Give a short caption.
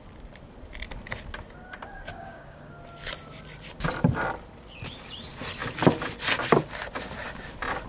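Sharp knocks and scraping from knife work on a beef leg over a metal tray.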